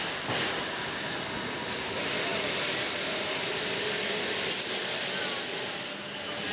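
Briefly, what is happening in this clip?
Steady, loud machinery noise filling a metal fabrication workshop.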